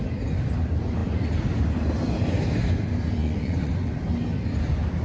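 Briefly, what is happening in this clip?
Freight train rolling past close by: a loud, steady rumble of wheels on the rails with no let-up.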